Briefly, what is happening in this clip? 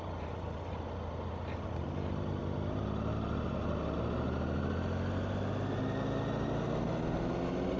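Motorcycle engine heard from the rider's seat with wind rush.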